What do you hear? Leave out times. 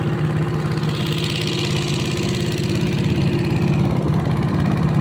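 Small river boat's motor running steadily under way, a constant low hum with the wash of water and air.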